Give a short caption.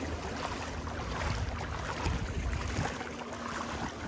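A boat engine running steadily over splashing water and wind on the microphone.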